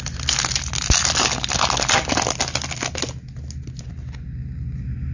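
Foil wrapper of a 2021 Topps Chrome Platinum Anniversary card pack being torn open and crinkled by hand, a dense rapid crackling that stops about three seconds in.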